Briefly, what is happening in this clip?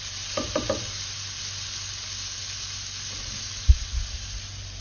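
Chopped tomatoes and onion-spice masala sizzling steadily in hot oil in a frying pan over a high flame, cooking down into a sauce.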